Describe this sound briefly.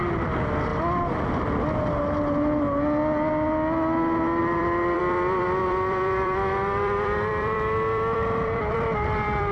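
Dwarf car's motorcycle engine at racing speed, heard on board on a dirt oval. Revs climb steadily down each straight.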